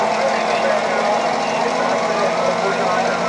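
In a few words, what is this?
siren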